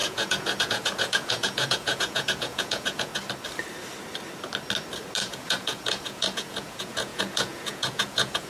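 Fine-toothed razor saw cutting through a plastic model kit part in quick, short strokes, about six a second, then after a short lull about three and a half seconds in, slower, sharper strokes.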